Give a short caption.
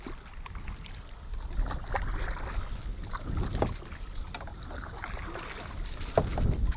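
Kayak being paddled: water splashing and sloshing with the paddle strokes and around the plastic hull. A low wind rumble on the microphone swells and fades a few times.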